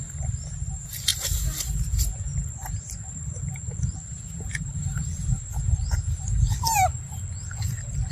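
A macaque chewing and biting ripe mango, with scattered wet smacking clicks, over a constant low rumble and a steady high whine. A single quick falling chirp comes about seven seconds in.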